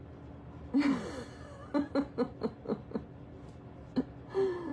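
A woman laughing: a loud voiced outburst, then a quick run of about six short laughing bursts, and another brief vocal sound near the end.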